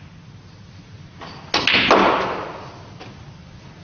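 A snooker shot: three sharp clicks of cue and balls in quick succession, about one and a half seconds in, as a red is potted. The last click is the loudest and rings briefly. A fainter click follows about a second later.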